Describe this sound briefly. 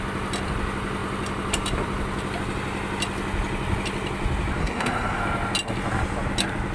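An engine running steadily, with scattered sharp metal clinks of spanners working on the hydraulic hose fittings of a concrete pump.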